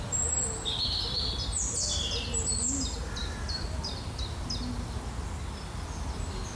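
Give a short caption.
Garden birdsong.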